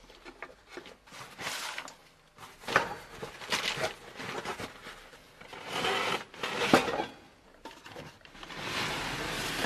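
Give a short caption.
Irregular knocks and clattering of hard objects being handled, with several stretches of scraping or rustling noise.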